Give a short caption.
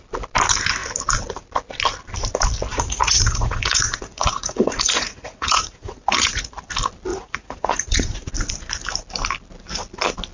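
Close-miked eating: wet chewing, smacking and crunchy bites of roti and chicken curry eaten by hand.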